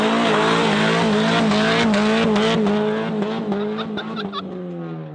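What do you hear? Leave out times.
Neon's four-cylinder engine held at high revs in a burnout, its pitch wavering as the front wheels spin on loose dirt.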